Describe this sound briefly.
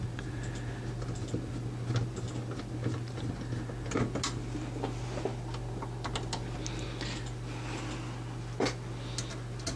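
Screwdriver and fingers working the power-switch mounting screws on the metal chassis of a Radiotekhnika U-101 stereo amplifier: irregular clicks, small metallic taps and scrapes as the switch bracket is loosened and shifted in its slotted holes. A steady low hum runs underneath.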